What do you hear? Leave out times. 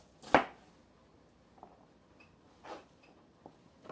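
Kitchen knife chopping onion on a plastic cutting board.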